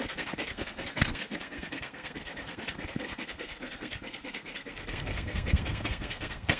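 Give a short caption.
A man panting hard and fast, out of breath from running up a steep hill.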